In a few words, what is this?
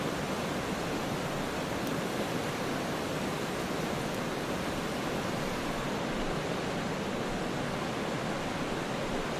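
stream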